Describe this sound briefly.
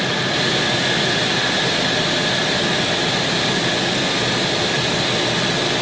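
F-35 Lightning II's F135 turbofan running: a steady high whine over rushing jet noise.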